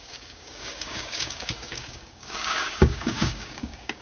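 Handling noise: rustling with a few knocks, the loudest a thump about three seconds in.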